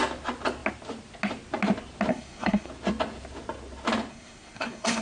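Screwdriver clicking and scraping against the small screws and sheet-metal access cover of an electric water heater as the screws are backed out: about a dozen light, irregular metal clicks, the loudest near the end.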